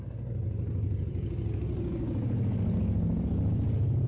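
A motor vehicle's engine running close by, loud and low-pitched, growing louder over the first second and then holding steady.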